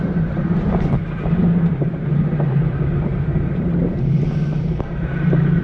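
Off-road vehicle's engine running at low speed, its hum swelling and easing, with scattered knocks and rattles from the vehicle jolting over a rough trail.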